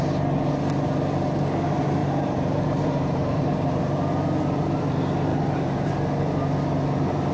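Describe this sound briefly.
A train running steadily.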